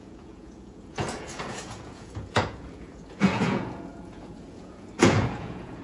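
A foil-lined metal sheet pan pulled from an oven and set down on gas-stove grates, with the oven rack sliding and the oven door shut: four knocks and clatters, the last about five seconds in the loudest.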